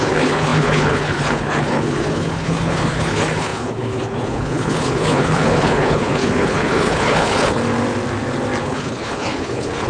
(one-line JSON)
{"title": "Hudson Speedway - Supermodified Practice", "date": "2022-05-22 12:29:00", "description": "Practice for the SMAC 350 Supermodifieds at Hudson Speedway", "latitude": "42.81", "longitude": "-71.41", "altitude": "67", "timezone": "America/New_York"}